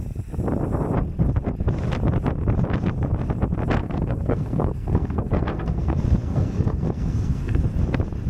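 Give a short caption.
Wind buffeting the microphone of a camera on a mountain bike rider descending dry dirt singletrack, with a constant rumble of knobby tyres over rough ground and frequent short rattles and knocks from the bike.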